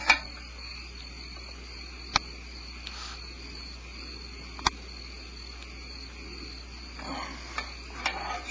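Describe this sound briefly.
Insects chirring steadily in a high, even drone.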